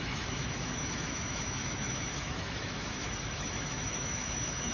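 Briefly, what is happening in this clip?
Automatic cable coiling and tying machine running amid steady factory machinery noise.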